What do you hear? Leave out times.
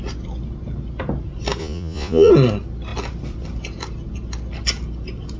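A person eating by hand: soft chewing with small clicks and mouth sounds.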